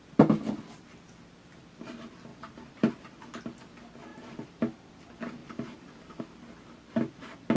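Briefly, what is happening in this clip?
Wire whisk tapping and scraping against a plastic bowl as slime is stirred with liquid detergent mixed in as activator: irregular clicks and knocks.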